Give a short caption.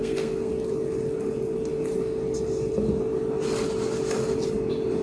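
Thick cake batter being poured from a bowl into a metal baking pan.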